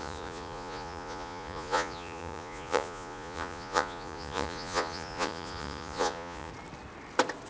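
A series of about eight sharp, hollow knocks at irregular intervals, roughly one a second, the loudest about two and a half seconds in and near the end, over steady low background noise.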